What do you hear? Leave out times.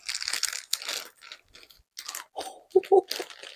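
Plastic mailing bag crinkling and tearing as it is pulled open by hand, in irregular rustling bursts.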